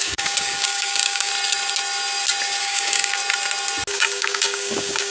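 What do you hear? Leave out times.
Hand wood chisel paring and splitting waste from a CNC-carved Kauri pine panel during clean-up: irregular sharp cracks and scrapes as chips break away, over a faint steady hum.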